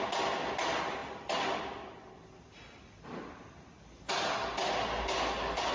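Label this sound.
hammer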